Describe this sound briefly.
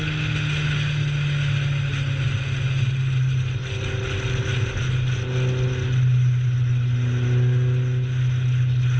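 Honda CRX four-cylinder engine driven hard on a race track.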